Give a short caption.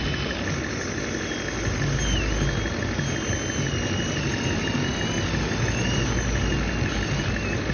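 Radio-controlled excavator model working, with a steady engine-like drone.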